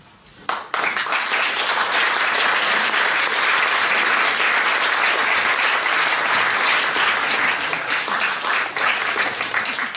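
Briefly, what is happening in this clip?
Audience applauding.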